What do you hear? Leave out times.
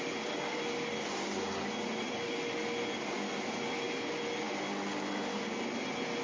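Vorwerk VK135 stick vacuum running steadily with a power head attached, being pushed back and forth over a rug; its motor makes a continuous whine with the airflow rush swelling and easing as the nozzle moves.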